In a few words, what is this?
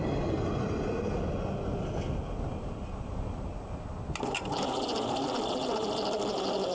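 freight train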